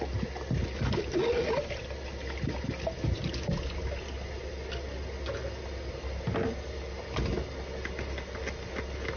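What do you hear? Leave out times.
Kitchen faucet water running into a stainless-steel sink while dishes are rinsed by hand, with frequent sharp clinks and knocks of plastic and ceramic dishware against each other and the sink.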